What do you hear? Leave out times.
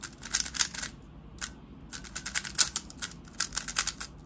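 Plastic 3x3 speedcube being turned fast in a timed solve.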